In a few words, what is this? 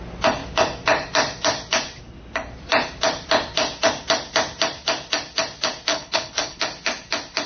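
hammer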